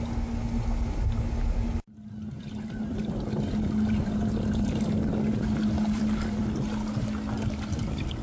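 Seawater pouring and trickling into a cooler live well from the circulation inlet fed by a bilge pump, over a steady motor hum. The sound breaks off for an instant about two seconds in.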